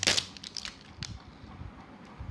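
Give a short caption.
Thin plastic shrink-wrap seal being torn and peeled off a plastic tub's lid.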